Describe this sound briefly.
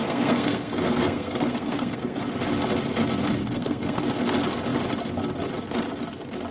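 Heavy thunderstorm rain and gusting wind, a rushing noise that swells and eases with the gusts.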